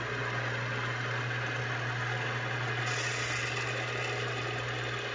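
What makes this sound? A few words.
milling machine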